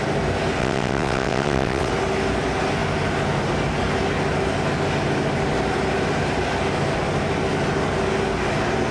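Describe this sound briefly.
Roots-supercharged 572 cubic-inch big-block Chevy V8 running on an engine dyno at 6 psi of boost. It holds steady at about 1,500 rpm.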